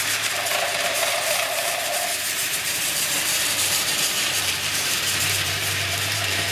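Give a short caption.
Battery-powered Tomy Trackmaster toy trains running on plastic track.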